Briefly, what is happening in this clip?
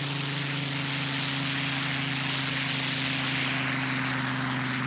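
Fairey Firefly's Rolls-Royce Griffon V-12 piston engine running with its propeller turning.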